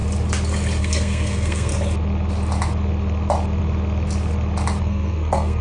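Coffee being poured from a glass carafe into a mug, faint, with a few light clinks over a steady low hum.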